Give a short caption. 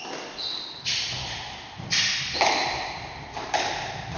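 A squash rally.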